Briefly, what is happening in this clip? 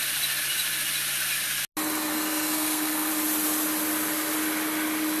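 Industrial machinery running steadily.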